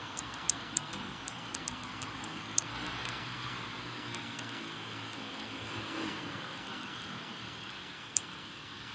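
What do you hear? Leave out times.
Typing on a computer keyboard: short key clicks in irregular spurts with pauses between, over a steady faint hiss.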